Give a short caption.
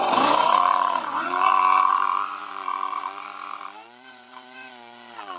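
A person's voice making long, drawn-out sounds with slowly wavering pitch, like a hum or a mock groan.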